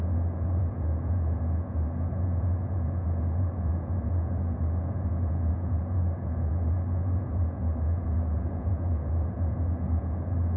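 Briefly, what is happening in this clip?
Steady cabin noise of a Boeing 737-800 in flight, heard from a window seat beside the wing: the engines and the air rushing past the fuselage make a loud, even, deep drone.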